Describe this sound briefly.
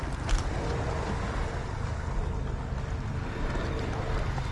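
Wind buffeting the microphone over the wash of the sea.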